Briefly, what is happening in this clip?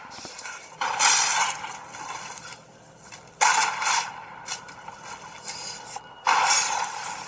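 Movie gunfight soundtrack heard through a portable DVD player's small built-in speakers: a run of sharp gunshots and crashing impacts, thin and tinny with no bass.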